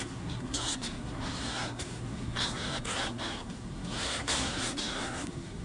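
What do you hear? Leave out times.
Marker pen scratching across paper in many short strokes, over a steady low hum.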